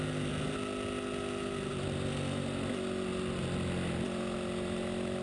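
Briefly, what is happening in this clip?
Ducati 848's L-twin engine under hard riding, picked up by a camera on the bike: the engine note climbs and falls through the corners, with several abrupt breaks in pitch as gears change, over a steady rush of wind.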